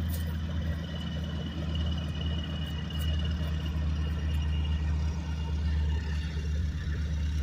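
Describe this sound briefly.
Boeing PT-17 Stearman biplane's radial engine running at low power with a steady low drone as the plane rolls along the runway after landing.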